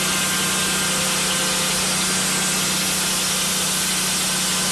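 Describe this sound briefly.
Circular sawmill running: the big circular head saw and its power drive give a steady droning hum under a hiss.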